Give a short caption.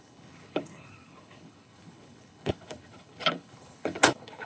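Metal speed square and pine boards being handled on a wooden workbench: scattered short wooden knocks and metallic clinks at irregular intervals, with quieter spells between.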